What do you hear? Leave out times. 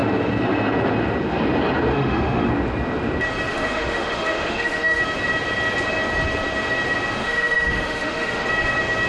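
Jet airliner engines running with a steady rushing noise and a high whine.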